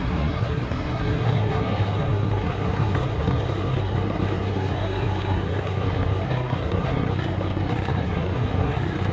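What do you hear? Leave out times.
Motor scooter engine running steadily under way, a low hum over a broad rush of wind and road noise.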